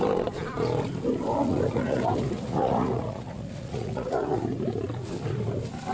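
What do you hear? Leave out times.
Several lions growling and snarling over a carcass as they feed, in repeated loud, rough outbursts.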